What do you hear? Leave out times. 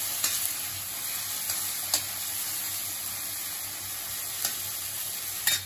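Chopped onions and tomatoes sizzling in mustard oil in a kadai while a spatula stirs them. A few sharp clicks of the spatula striking the pan sound through it.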